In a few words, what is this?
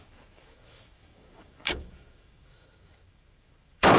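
gunshot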